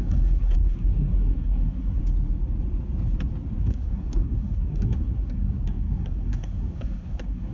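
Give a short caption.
Car interior noise while driving: a steady low engine and tyre rumble with faint light ticks.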